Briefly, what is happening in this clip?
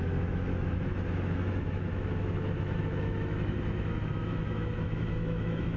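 Motorcycle engine running steadily at low town speed, its pitch slowly rising and falling as it rides.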